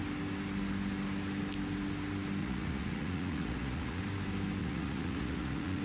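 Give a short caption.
Steady mechanical hum of aquarium equipment running, a low buzz with a constant hiss over it.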